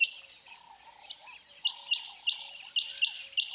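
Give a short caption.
Birds chirping: dense runs of rapid, high, quick chirps.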